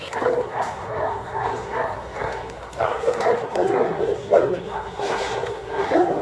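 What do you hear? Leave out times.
Dog barking and whining in repeated bouts, some whines sliding down in pitch.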